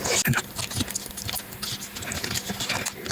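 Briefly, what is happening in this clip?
Light clicks and taps of hands working on an open laptop's internals and handling its plastic case.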